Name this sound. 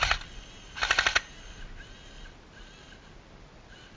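airsoft gun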